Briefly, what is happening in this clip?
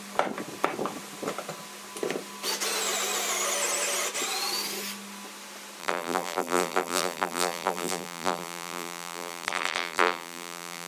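Pine boards and blocks knocked together and set down on a wooden workbench: a long run of short wooden clacks and knocks.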